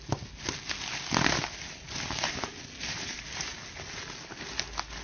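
Plastic bubble wrap crinkling and rustling as it is cut and pulled off a frame, with scattered small clicks of handling.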